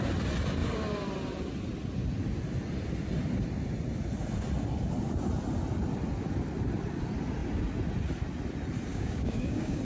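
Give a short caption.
Ocean surf breaking and washing up the beach in a continuous heavy rumble, with wind buffeting the microphone.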